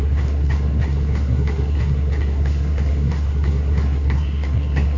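Steady hum of the lube truck's engine and compressor, with a pump clicking in an even rhythm about four times a second as it pushes oil through the line to the nozzle.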